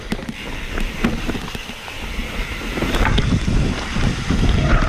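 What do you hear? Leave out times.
Wind buffeting a helmet camera's microphone during a mountain-bike descent, with dense rattling and knocking from the bike and its tyres running over rough dirt trail.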